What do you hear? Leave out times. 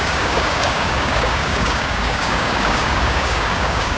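Small sea waves lapping and washing up a sandy beach at the water's edge, a steady wash with no breaks.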